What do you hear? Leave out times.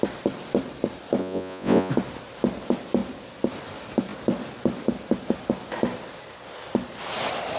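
Marker tapping and scratching on a whiteboard while writing.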